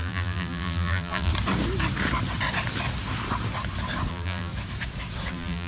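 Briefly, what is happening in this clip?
American Bully puppies tugging at a rope toy together, panting, with faint scuffling and rustling of rope and grass.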